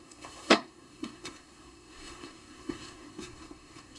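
Handling noise as unpacked plastic parts are set down on a shelf: one sharp knock a little under a second in, then several fainter knocks and rustles.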